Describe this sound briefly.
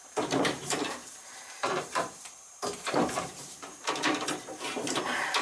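Old shut-off valves on copper water lines being turned by hand to shut the water off, giving irregular scraping, creaking and sharp knocks.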